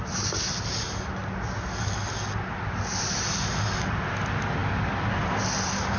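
Hot soldering iron tip sizzling against a damp cleaning sponge, four short hisses as it is wiped across it. The tip is freshly filed and is not taking solder.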